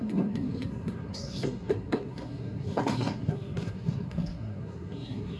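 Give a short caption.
Plastic toy hammer tapping plastic pegs into the holes of a Blast Box balloon game.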